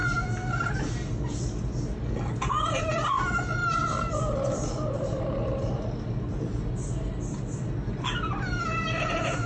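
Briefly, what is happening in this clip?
French bulldog vocalizing in whiny, yowling calls that bend in pitch. There are four calls.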